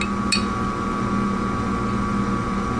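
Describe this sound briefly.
Glass clinks and taps as a glass Erlenmeyer flask is swirled under a buret tip and handled on the bench during an EDTA titration, over a steady room hum. The clicks come singly through the first part.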